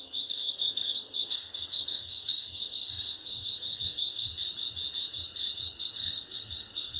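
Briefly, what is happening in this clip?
Crickets chirping at night: a steady, high-pitched chorus of rapid pulses that goes on without a break.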